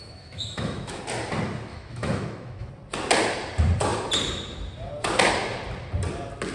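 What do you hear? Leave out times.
A squash rally: the ball struck again and again by the rackets and off the walls, each hit a sharp crack with a low thud, echoing around the court. Short high squeaks come in between the hits.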